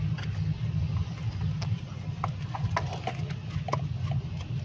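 Light plastic clicks and taps as a distributor's ignition-coil cover is handled and pressed into place, with one sharper click about two and a half seconds in. A steady low hum runs underneath.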